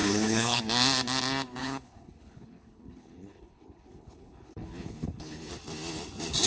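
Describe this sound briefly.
Dirt bikes riding past on a dirt track one after another, their engines revving up with the pitch climbing and dropping at each gear change. The sound swells loud with each pass and fades between them, with about four loud passes.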